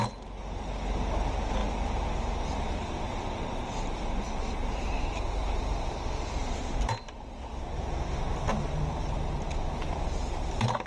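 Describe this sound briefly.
Steady low rumble of city street noise and wind on a body-carried camera, with five sharp handling knocks spread through.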